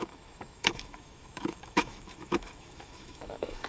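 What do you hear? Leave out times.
Knife blade cutting and shaving a wooden spoon blank.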